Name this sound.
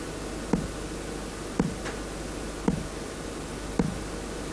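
pendulum clock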